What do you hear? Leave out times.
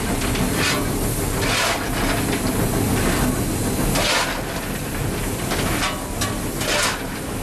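Inside the cab of the Wab-class steam locomotive Wab 794 on the move.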